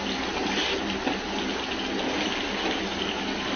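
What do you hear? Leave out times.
Thick mutton masala sizzling in its separated oil in a steel kadai.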